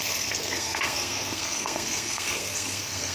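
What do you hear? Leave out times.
Vegetables and ground spice paste sizzling in hot oil in an aluminium pot as a wooden spoon stirs them, the spoon knocking against the pot at irregular moments.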